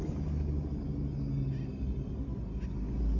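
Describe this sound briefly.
Nissan Patrol driving on the road: a steady low rumble of engine and road noise.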